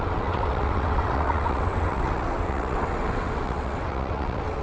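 Airbus A340-600's four Rolls-Royce Trent 500 jet engines running at low taxi power as the airliner rolls slowly along the ground: a steady deep rumble and hiss, easing slightly toward the end.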